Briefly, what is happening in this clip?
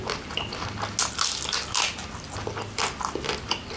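Close-miked eating of crab and jumbo prawns in Padang sauce.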